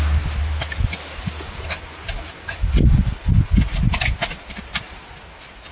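A steel spade digging into stony soil. About two and a half seconds in come a few dull thuds and sharp scrapes as the blade bites and strikes stones, and before that a low rumble fades out.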